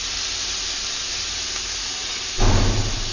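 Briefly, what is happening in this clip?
Grated beetroot sizzling in hot ghee in a steel pan, a steady hiss.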